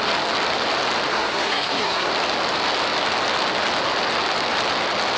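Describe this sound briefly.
Steady, loud rushing noise of airflow and engine picked up by a camera mounted on an aircraft's wing in flight, unchanging throughout.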